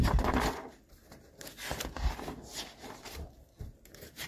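Paper rustling in irregular bursts as pages of notes are leafed through in a search, loudest right at the start.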